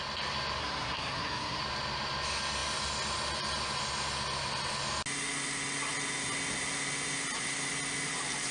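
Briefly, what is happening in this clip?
Aerosol spray paint can (Rust-Oleum enamel): first shaken.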